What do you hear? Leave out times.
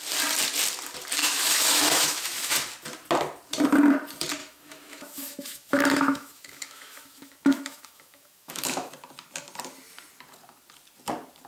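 Intermittent knocks and scrapes of a flexible plastic drain hose being handled on a wooden workbench.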